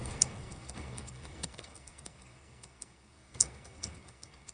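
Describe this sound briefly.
Typing on a computer keyboard.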